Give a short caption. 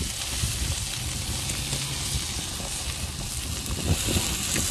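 Meat and sausages sizzling on a propane gas grill's grates and griddle plate, a steady hiss.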